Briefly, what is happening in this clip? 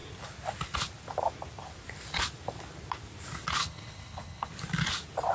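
Benchmade Puukko knife shaving wood off a stick in a chest lever cut: about a dozen faint, short scrapes and snicks at irregular intervals as the blade takes off chunks.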